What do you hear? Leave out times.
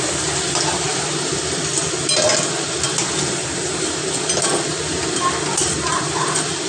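Potato pieces sizzling steadily in hot mustard oil in a metal kadai, while a metal spatula scrapes and clinks against the pan as the potatoes are lifted out.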